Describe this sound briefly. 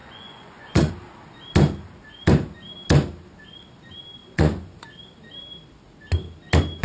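A mallet striking the handle of a wood-carving gouge, driving it into a small wooden carving.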